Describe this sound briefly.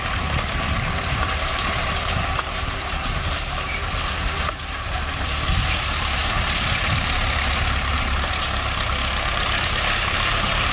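Vladimir T-28 tractor running steadily under load with the air-cooled diesel engine from a T-40, pulling a wheel rake through hay.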